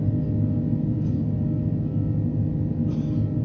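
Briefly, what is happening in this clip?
Steady drone of an Airbus A330's twin jet engines and the airflow, heard inside the cabin during the climb after take-off, with several steady hum tones.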